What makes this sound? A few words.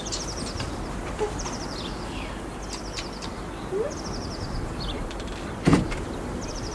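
songbird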